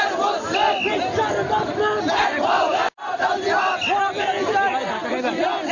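A large crowd of men shouting protest slogans together, many voices overlapping. The sound breaks off to silence for an instant about two and a half seconds in, then the shouting resumes.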